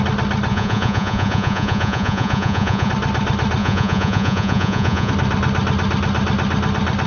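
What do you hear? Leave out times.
Ferrari 72S two-wheel walking tractor's engine running steadily.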